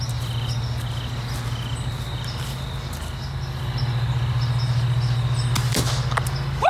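A single sharp crack about five and a half seconds in: a Daisy Red Ryder BB rifle shot at an aspirin tablet on a wooden post. About a second later a man lets out a loud whooping shout.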